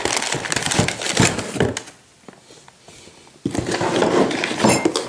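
Cardboard boxes and packing paper rustling and scraping as a boxed model locomotive is pulled out of a shipping carton. The handling comes in two spells, with a pause of about a second and a half in the middle.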